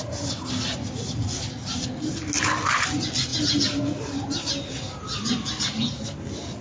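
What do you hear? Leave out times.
Paintbrush bristles brushing paint onto a flower pot.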